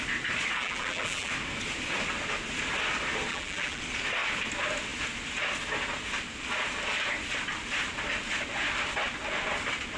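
Broom sweeping a dirt floor: short, scratchy swishes at an irregular pace of about one a second.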